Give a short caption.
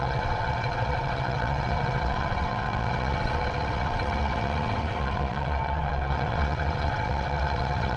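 A 1942 Diamond T 980 wrecker's Hercules six-cylinder diesel engine runs steadily as the truck drives along the road, heard close up from outside the cab. The engine note drops sharply a few times and climbs again.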